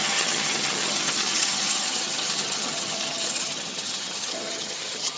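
N scale model passenger trains running on the layout's track: a steady rushing rattle of small wheels on rail and motor whir, slowly fading toward the end.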